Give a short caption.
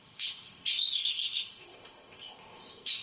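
Oriental magpie-robin singing a long series of varied phrases: rapid chattering clicks mixed with rising whistled notes.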